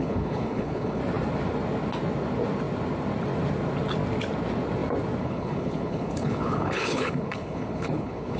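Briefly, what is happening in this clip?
Close-up eating sounds of a man eating with his hands: chewing and small mouth clicks, with a few louder short wet smacks or slurps spread through. These sit over a steady hum from the room's air conditioning.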